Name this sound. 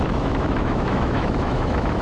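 motorcycle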